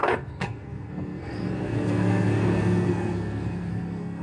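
A few sharp hammer blows on the steel shock body held in a vise, spreading its lip to free the retaining ring for the seal change. Then a motor vehicle passes by, its engine hum swelling to a peak about halfway through and fading away.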